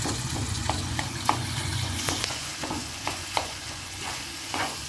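Wooden spatula breaking up and stirring roasted eggplant in a sizzling tomato-onion masala in a nonstick frying pan, with irregular light taps and scrapes against the pan over a steady frying hiss.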